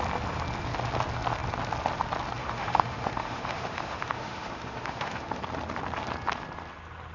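Car running slowly with a low engine hum, under a crackling, crunching noise full of small clicks that dies away about six and a half seconds in.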